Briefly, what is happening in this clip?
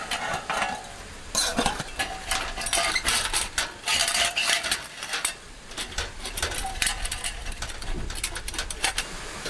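Thin metal heat-shield table panels clinking, rattling and scraping against each other and a metal mesh table as they are handled and fitted over a camping burner, a steady run of short, sharp metallic clicks.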